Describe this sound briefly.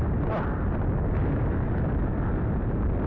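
Wind buffeting the microphone of a glasses-mounted camera on a mountain bike riding fast downhill, a loud, distorted rumble, with a few sharp knocks from the bike over the rough lane.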